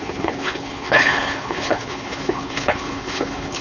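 Fingertips and nails pressing and tapping a paper towel down onto a small plastic makeup pan: faint, irregular soft clicks, with a brief paper rustle about a second in.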